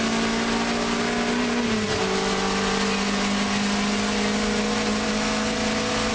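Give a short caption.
Alfa Romeo 1750 GTV's twin-cam four-cylinder engine at racing revs, heard from inside the cabin.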